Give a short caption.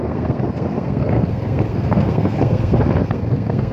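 Wind buffeting the microphone over the steady road and engine noise of a moving open-sided vehicle.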